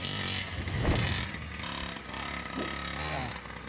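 Two-stroke gas engine of a 1/5 scale Primal RC Raminator monster truck running and revving up and down as it is driven. There is a loud low thump about a second in.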